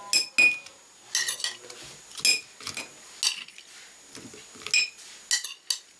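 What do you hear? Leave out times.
Metal spoon and knife clinking against a glass jar and a ceramic plate as pieces of green pepper are pushed into the jar.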